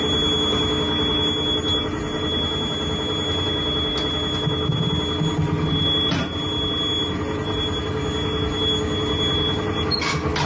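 Tyre-changer machine running while a tyre is worked onto an alloy wheel: a steady mechanical hum with a constant high whine that stops near the end. A sharp click comes about halfway through and two more just after the whine stops.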